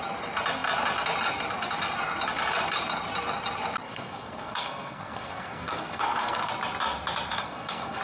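Hand-cranked pedal-drive rig running: the roller chain rattling over its sprockets and the angle-grinder gearbox clattering as it spins a propeller in the air. The rattle is fast and continuous, with one sharper click about four and a half seconds in.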